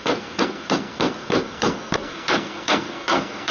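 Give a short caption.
Claw hammer driving nails into wooden wall boards.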